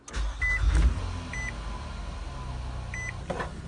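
Car engine started with the push-button start: it catches about half a second in, runs up loud for a moment, then settles to a steady idle. Three short dashboard chime beeps sound over it.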